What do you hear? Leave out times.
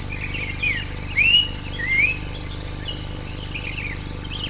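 Steady high-pitched insect drone.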